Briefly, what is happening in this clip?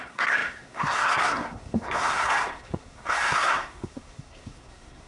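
Small plastic cups being slid and shuffled across a hard floor.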